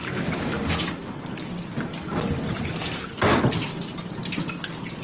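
Steady running water, with one sharp knock about three and a half seconds in.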